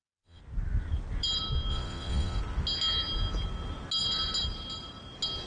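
High metallic chimes, small bells struck in four ringing clusters about a second and a half apart over a low rumbling drone, starting about half a second in after silence.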